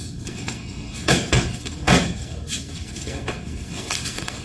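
Punches landing on leather focus mitts: a string of sharp slaps at uneven intervals, starting about a second in, the loudest three in quick succession.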